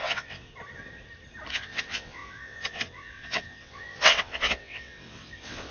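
Outdoor field ambience with birds singing faintly, broken by irregular sharp clicks and rustles of movement. The loudest cluster of clicks comes about four seconds in.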